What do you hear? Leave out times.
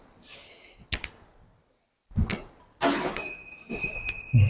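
Footsteps on a bare tiled floor in an empty room.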